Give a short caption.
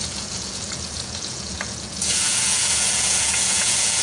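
Hot oil sizzling in a nonstick pan.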